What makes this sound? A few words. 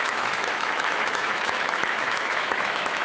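applause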